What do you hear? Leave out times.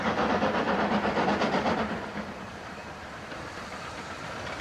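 BR Standard Class 4 2-6-4 tank engine No. 80002 working hard with a passenger train.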